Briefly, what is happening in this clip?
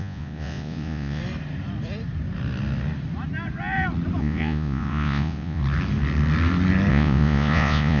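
Several motocross dirt bikes racing around a dirt track. Their engines rev up and down over and over with rising and falling whines.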